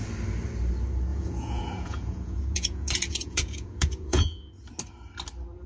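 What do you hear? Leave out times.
Scattered metallic clicks and clinks of pliers on a steel snap ring and starter drive shaft as the springy ring is forced into its groove under the stop collar, with a few sharper snaps.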